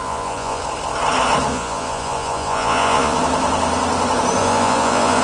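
Ford 6.0L Power Stroke V8 turbo diesel in a 2008 Ford E350 van idling steadily just after start-up.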